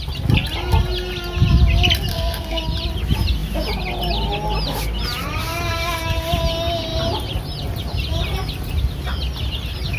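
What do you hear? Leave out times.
Young chicks peeping constantly as they feed, many short high calls overlapping.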